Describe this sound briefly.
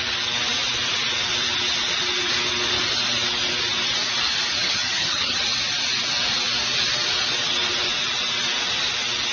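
Design Technology Incorporated ultrasonic cleaner running, cleaning a small-engine carburetor in its heated bath. It makes a steady hiss with a faint low hum under it.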